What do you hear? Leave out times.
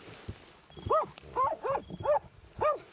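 Working Jack Russell terrier baying at a badger in its den.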